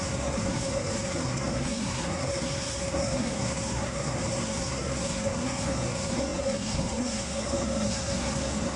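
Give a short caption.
Steady engine and road noise heard from inside a car travelling at speed, with a constant slightly wavering engine drone held at one pitch.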